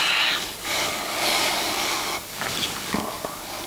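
Rosin-core solder melting under a soldering iron tip: the flux sizzling and crackling in a few short spells, with a couple of light clicks.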